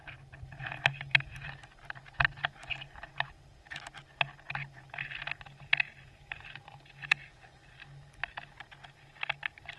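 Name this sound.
underwater clicks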